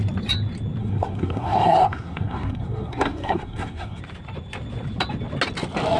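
Corded electric drill used as a screwdriver, driving screws into a steel concealed cabinet hinge in two short bursts, about one and a half seconds in and again near the end. Light clicks of screws and metal hinge parts being handled come between.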